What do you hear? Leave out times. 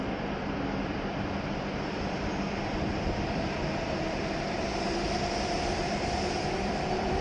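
W7 series Shinkansen pulling out along the platform, its traction motors whining steadily higher in pitch as it gathers speed, over the rush of the cars moving past.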